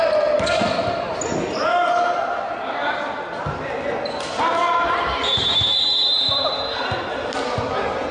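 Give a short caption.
Basketball game in a large, echoing gym: a basketball bouncing repeatedly on the hardwood floor, with players' and spectators' voices calling out and a few short high squeaks.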